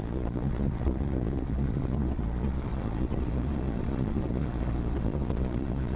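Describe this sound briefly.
Steady wind rush over the microphone of a road bike descending at about 35–40 mph. A faint high whine comes and goes in several stretches.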